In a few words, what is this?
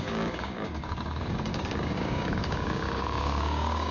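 kart engine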